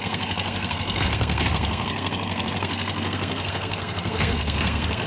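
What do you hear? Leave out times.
A small wooden fishing boat's engine running steadily, with a fast knocking beat.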